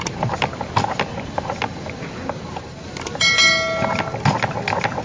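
Homemade single-cylinder petrol engine being spun over by hand, with scattered clicks and knocks. About three and a half seconds in there is a short metallic ring, then a sharp knock as the engine catches. It then runs with a rapid ticking.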